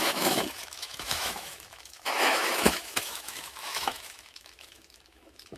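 White paper stuffing crinkling and rustling as it is pulled out of a leather tote bag, in two bursts with a sharp click in the second, then dying away.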